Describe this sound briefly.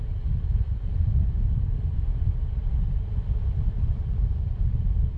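Wind buffeting the microphone while cycling: a loud, uneven low rumble.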